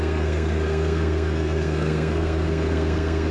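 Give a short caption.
John Deere 1025R compact tractor's three-cylinder diesel engine running at a steady, unchanging speed.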